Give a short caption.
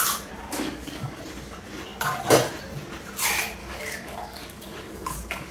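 Scattered short eating noises as pani puris are eaten, separated by quieter stretches.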